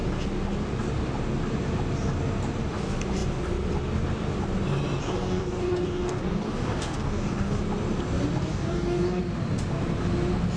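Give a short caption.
Scania K280UB bus under way, heard on board: its 9.3-litre five-cylinder DC9 diesel and ZF EcoLife automatic gearbox running over steady road noise.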